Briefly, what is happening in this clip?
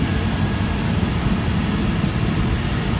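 Steady rumble of a passenger train running, heard inside a carriage with open windows, the noise mostly low.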